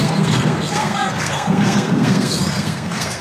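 Basketball arena crowd murmur, a steady hum of many indistinct voices in a large hall.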